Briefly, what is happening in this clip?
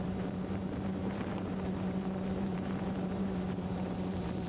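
Multirotor drone's electric motors and propellers humming steadily, heard from the camera riding on the drone, with wind rushing over the microphone.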